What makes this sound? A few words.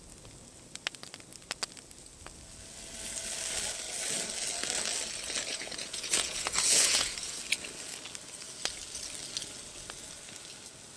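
campfire grill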